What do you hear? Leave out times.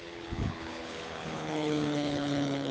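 Thunder Tiger 130 four-stroke engine of a radio-controlled model Stuka in flight, making two passes.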